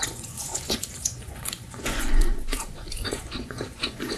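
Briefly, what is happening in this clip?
A person chewing pizza up close, with many small wet mouth clicks and smacks and a few louder bites.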